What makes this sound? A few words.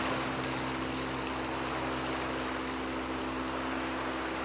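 boat motor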